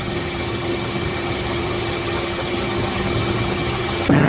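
Steady hiss and faint hum of an old film soundtrack with nothing else on it. A much louder noisy sound cuts in suddenly near the end.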